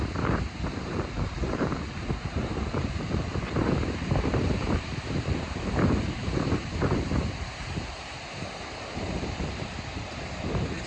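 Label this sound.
wind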